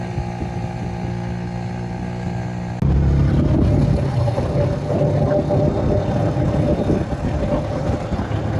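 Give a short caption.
Engine of a moving loader vehicle running steadily, heard from its open cargo bed.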